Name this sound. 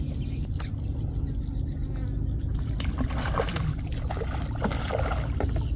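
wind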